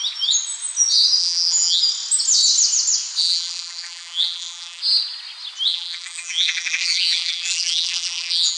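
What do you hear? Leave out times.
Recorded birdsong used as a background track.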